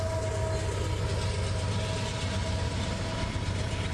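Norfolk Southern diesel-electric locomotive running as the rear DPU and powered up under load as it passes close by. Its engine gives a loud, steady low drone with a high whine over it that fades about a second in.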